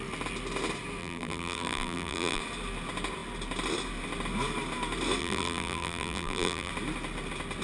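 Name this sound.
motorcycle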